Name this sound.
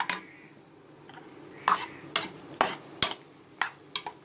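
stirring spoon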